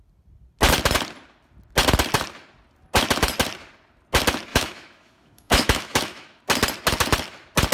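Binary-trigger MP5-style clone firing seven quick pairs of gunshots about a second apart. Each pair is one pull and one release of the binary trigger, which fires on both.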